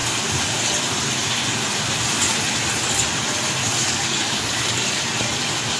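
Washed, drained basmati rice poured from a steel bowl into a pot of cooked-down chicken and potatoes, the grains falling in a steady, even hiss.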